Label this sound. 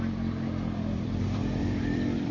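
engine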